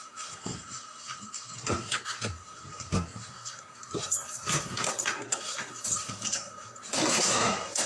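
Wooden inner doors of an old iron safe locker being swung and shut, with a series of knocks and clunks. Near the end a small drawer at the base is pushed in with a loud scraping rumble lasting about a second.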